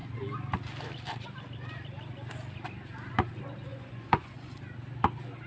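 Basketball dribbled low on a concrete road: sharp single bounces about a second apart, with a longer gap near the middle.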